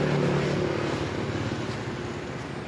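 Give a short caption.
A motor vehicle engine running close by.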